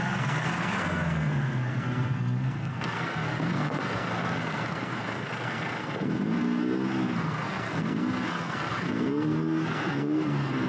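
Land Rover Defender engine working hard during an off-road recovery in mud, revving up and down. In the second half it is blipped several times, each rev rising and falling in pitch.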